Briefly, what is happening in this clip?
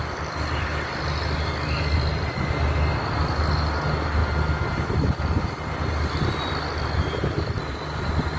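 Diesel engines of an SNCF X72500 railcar running with a steady low hum.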